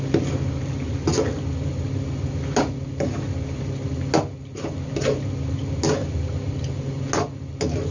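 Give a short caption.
Metal ladle clinking and scraping against a frying pan as pieces of squid in adobo sauce are stirred, in irregular quick knocks over a steady low hum.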